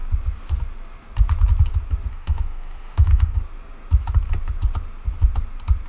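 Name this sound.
keyboard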